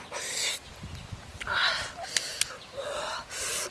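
A woman blowing hard through pursed lips three times, cooling a hot boiled egg in her hands, with two short sharp clicks about halfway through.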